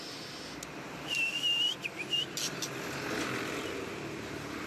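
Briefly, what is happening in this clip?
White-rumped shama singing.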